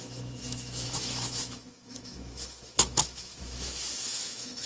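A low steady hum, with two sharp clicks close together about two and a half seconds in.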